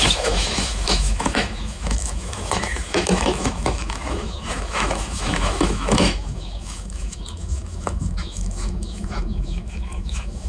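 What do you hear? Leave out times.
Tight latex gloves being pulled onto the hands.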